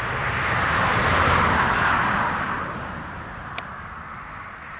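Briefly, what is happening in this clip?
A passing vehicle.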